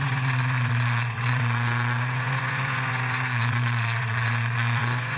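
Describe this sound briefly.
Honda CRF450X's single-cylinder four-stroke engine under way. Its pitch rises as it accelerates and drops as it eases off, again and again.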